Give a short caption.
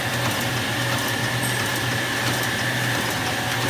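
Automatic end sheet tipping machine running continuously: a dense, rapid mechanical clatter over a steady low hum.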